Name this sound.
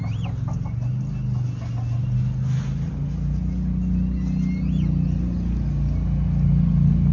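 engine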